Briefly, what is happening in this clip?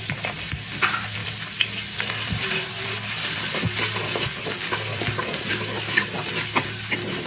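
Chopped onions sizzling in hot ghee in a clay pot, with a steady frying hiss. Scattered scrapes and taps come from a wooden spatula stirring them against the pot.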